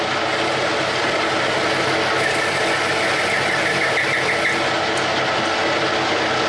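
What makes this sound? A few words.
lathe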